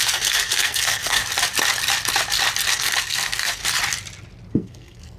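Ice rattling rapidly inside a metal cocktail shaker as a martini is shaken hard, stopping about four seconds in, followed by a single short knock.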